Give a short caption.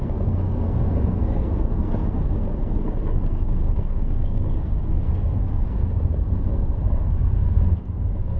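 Sukhoi Superjet 100 cockpit during the landing rollout: a loud, steady low rumble of the engines and the wheels on the runway as the jet slows.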